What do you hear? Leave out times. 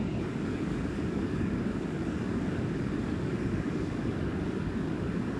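Steady rush of a fast-flowing river, an even roar of water without a break.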